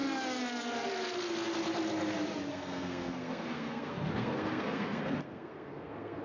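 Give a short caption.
Porsche 935 K3's twin-turbo flat-six race engine going past at speed, its note falling steadily as it passes and pulls away, with another racing car close behind.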